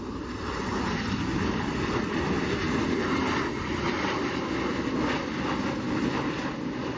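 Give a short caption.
Loud jet engine noise from a Bombardier Global Express business jet's two rear-mounted turbofans as it rolls out along the runway after landing.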